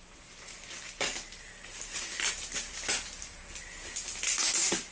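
Plastic bubble wrap being handled and pulled off a boxed object: a few sharp crinkling crackles, then a louder flurry of them near the end.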